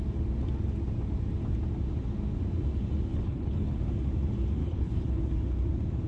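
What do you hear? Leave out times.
Steady low rumble of a Boeing 777-300ER airliner, its engines and airflow heard from inside the passenger cabin, with no sudden changes.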